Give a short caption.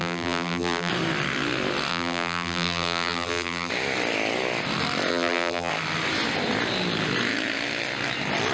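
Motocross bikes' engines revving hard and easing off as they race around the track, the pitch climbing and dropping over and over as riders open and close the throttle.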